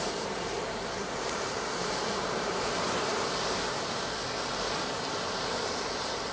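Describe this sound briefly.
Burning matchsticks in a chain reaction, their flames making a steady hiss.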